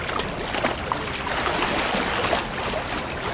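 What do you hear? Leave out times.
A large wels catfish thrashing in shallow river water at the bank, churning and splashing steadily.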